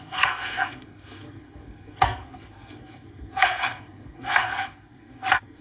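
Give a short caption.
Chef's knife cutting peeled potatoes into wedges on a wooden cutting board.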